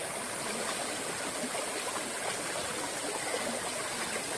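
Running water of a small stream, a steady burbling rush with no break.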